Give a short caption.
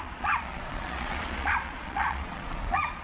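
A dog barking in quick runs of short, sharp barks.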